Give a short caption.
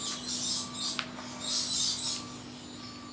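Many birds chirping and calling in quick, repeated short notes, over the steady low hum of an air-conditioning unit.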